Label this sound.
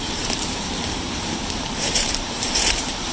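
vegetation rustling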